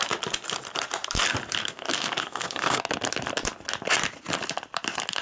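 Plastic lure packaging crinkling and rustling as it is handled, a dense run of small crackles and clicks.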